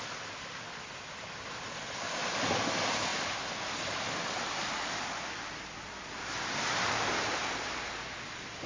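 Sea surf washing onto a shingle beach, swelling twice, with wind rumbling on the microphone; it cuts off abruptly near the end.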